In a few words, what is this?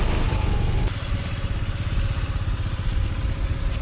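motorbike engine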